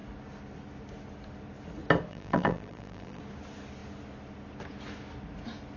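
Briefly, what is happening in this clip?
Wooden rolling pin knocking and rubbing on a floured wooden board while chapati dough is rolled out: several short sharp knocks.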